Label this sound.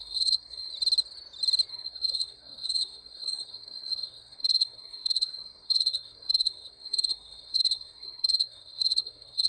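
cricket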